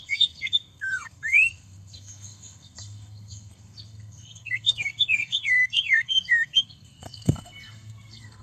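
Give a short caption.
An iora (sirtu, cipoh) singing.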